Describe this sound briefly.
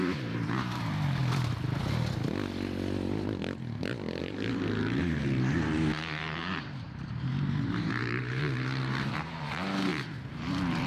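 Motocross bike engine being ridden hard round a dirt track, its pitch climbing and falling again and again as the throttle opens and shuts through the turns and gear changes.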